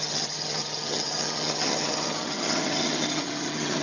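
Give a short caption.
A stationary woodworking machine running steadily, a motor hum over a broad whir.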